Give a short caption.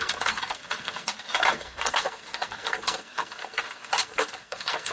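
New plastic evaporator cover with a styrofoam back being worked and squeezed into place against the inside wall of a Samsung fridge: a steady run of irregular plastic clicks, taps and knocks.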